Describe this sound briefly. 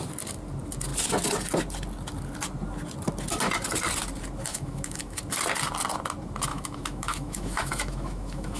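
Scissors snipping through a foam cup, with foam pieces rubbing and being set down on a wooden table: a long, irregular string of scratchy snips, crackles and light taps.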